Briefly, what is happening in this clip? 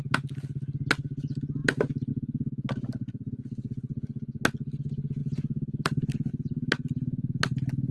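Bolo knife chopping and breaking dry dead branches for firewood.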